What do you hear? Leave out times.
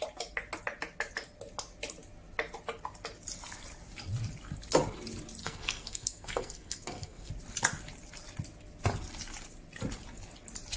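Raw chicken pieces being rubbed and turned by hand in vinegar in an enamel bowl: wet splashing and dripping with irregular clicks and knocks against the bowl.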